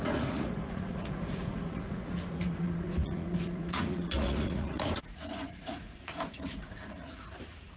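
Metal baking tray of cookies scraping and clattering as it is pulled out of the oven and set down on the gas stove's grates, with a cluster of sharp knocks about four seconds in, over a steady hum from the oven that cuts off about five seconds in. Then faint scraping of a utensil under the cookies on the tray.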